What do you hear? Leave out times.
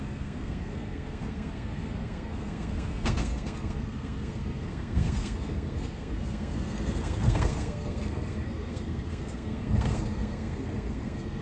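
Cabin noise of an Airbus A350-941 taxiing: a steady low rumble of its Rolls-Royce Trent XWB engines at taxi power and the rolling airframe.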